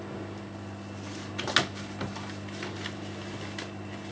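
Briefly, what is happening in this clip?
Steady low electrical hum, with a few sharp clicks.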